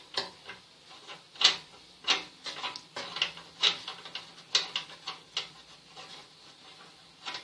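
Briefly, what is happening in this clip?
A steel spanner clinking and scraping against the gas stove's sheet-metal body and fittings as a rusty nut is worked loose, in irregular sharp clicks.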